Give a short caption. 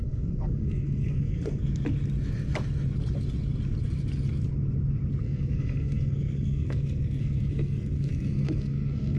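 Bass boat's bow-mounted electric trolling motor running with a steady low hum, under a low rumble, with scattered light clicks and taps.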